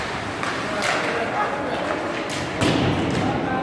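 Ice hockey play on an indoor rink: sharp knocks of sticks and puck against the ice and boards, the loudest a little before the end, over a steady hum of the arena and voices.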